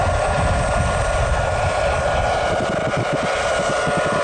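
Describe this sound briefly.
Turbine engine of a large-scale RC Bell 429 model helicopter running with a steady high whine, mixed with the whirring of its main rotor as it hovers and sets down.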